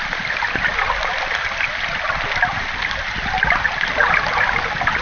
Ukmergė, Lithuania, river flow
Hydrophone recording of river Sventoji